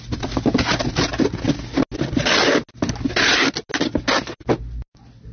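Packing tape pulled off a handheld tape-gun dispenser across a cardboard box in two long strips, each about half a second, near the middle. Crackly rustling and clicks of packing and the box being handled come before and after.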